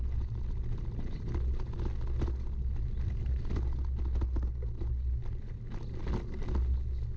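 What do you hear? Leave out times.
Wind buffeting a bicycle-mounted camera's microphone while riding on a gravel road: a loud, steady low rumble with constant crackling and clicking from the tyres rolling over gravel and the bike shaking.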